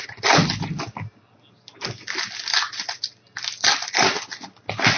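Wrapper of a 2015 Bowman baseball card pack crinkling in irregular bursts as it is handled and opened by hand, with a short pause about one and a half seconds in.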